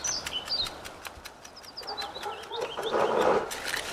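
Small birds chirping in short, high notes, with a brief louder burst of lower noise about three seconds in.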